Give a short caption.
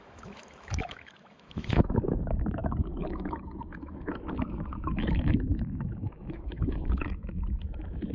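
Hiss of stream water.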